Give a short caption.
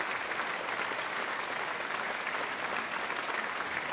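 Audience applause: a large crowd clapping densely and steadily, with no let-up or change in strength.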